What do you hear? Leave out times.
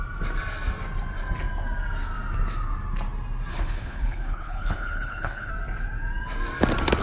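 A siren wailing, its pitch slowly rising and falling with two tones overlapping, over a steady low rumble and scattered light clicks.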